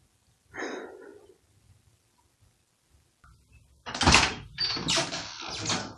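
An interior door opening with a loud thump about three and a half seconds in, followed by several more knocks and bumps.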